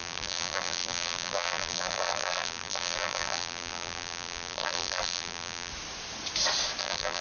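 Charcoal stick scratching on drawing paper in a series of faint, short strokes with brief pauses between them.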